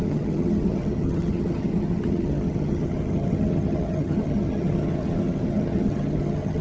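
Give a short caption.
Cabin noise of a jet airliner taxiing toward the runway: the engines run at low taxi power, a steady low rumble with a constant hum.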